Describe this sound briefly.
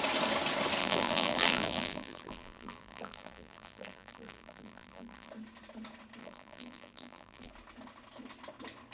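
Water rushing through a Whirlpool top-load washer's inlet valve into the tub as the valve is switched on in the manual parts test mode, beginning with the cold water valve test. It comes in two strong spells.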